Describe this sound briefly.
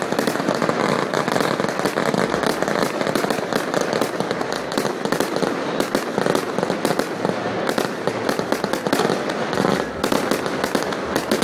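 Fireworks display: aerial shells bursting in a rapid, irregular run of sharp bangs with crackling between them.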